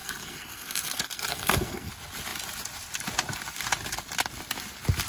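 Plastic bubble wrap crinkling and rustling as hands unwrap a packed item, in irregular crackles with a couple of dull knocks against the cardboard box.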